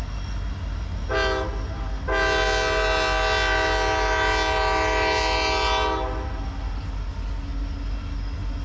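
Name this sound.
train horn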